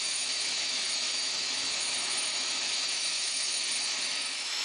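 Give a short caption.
Aérospatiale Gazelle helicopter running on the ground with its rotor turning: the steady whine and rush of its Turbomeca Astazou turboshaft and fenestron tail rotor.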